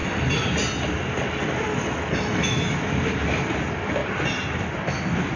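Freight train of tank cars rolling past: a steady rumble of wheels on rail, with clicks as the wheels cross rail joints and brief high wheel squeals that come and go.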